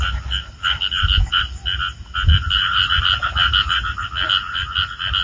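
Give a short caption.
A chorus of frogs calling in fast, pulsing trills that carry on steadily, with a few low thumps from handling.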